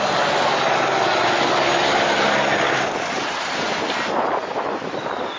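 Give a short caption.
Diesel engines of wooden fishing boats running as they motor past in a line, a dense steady engine noise.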